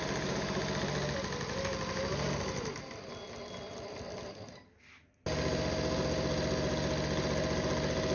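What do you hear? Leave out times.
Mannan King chain stitch embroidery machine running as it stitches.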